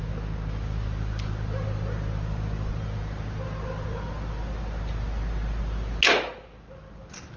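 A steady low hum, cut off about six seconds in by a sudden loud whoosh that dies away quickly.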